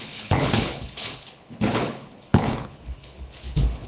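A 2-litre plastic bottle with a little liquid in it, flipped and landing on a wooden table: two loud thuds, about half a second in and about two and a half seconds in, then a smaller knock near the end.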